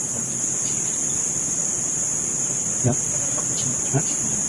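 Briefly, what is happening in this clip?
Steady, high-pitched chorus of insects, faint, with a few short faint voices and light clicks scattered through it.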